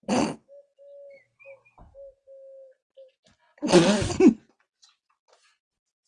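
People trying to hold back laughter: a sudden burst of laughter near the start, faint thin squeaks of held-in giggling, then a louder, longer burst of laughter about four seconds in.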